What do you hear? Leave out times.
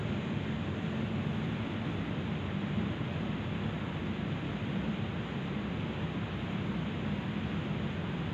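Passenger ferry under way.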